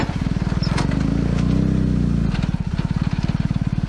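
Large adventure motorcycle's engine running with a rapid, even pulsing, the revs rising and falling briefly around the middle. It cuts off suddenly near the end.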